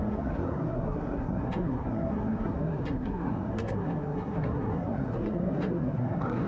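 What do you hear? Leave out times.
Tram running along snow-covered track, heard from inside the driver's cab: a steady rumble of wheels on rails and motors, with scattered sharp clicks.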